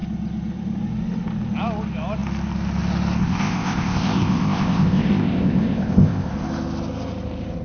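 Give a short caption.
A Morgan sports car's engine idles steadily.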